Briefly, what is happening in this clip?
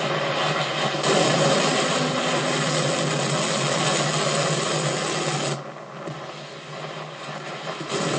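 Rocket-motor roar of a ballistic missile launch on broadcast footage, played through a small screen speaker and re-recorded, so it sounds thin with no deep bass.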